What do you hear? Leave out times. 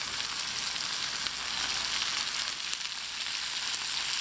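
Shrimp sizzling as they go into a hot, oiled pan of sautéed vegetables: a steady frying hiss.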